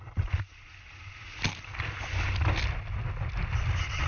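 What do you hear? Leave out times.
Shore-break water sloshing and splashing over an action camera mounted on the nose of a riding skimboard, with a heavy low rumble of water and wind on the camera housing. The sound is choppy, swelling and falling unevenly with sudden cutouts and sharp splashes as the board skims and the camera dips under the water.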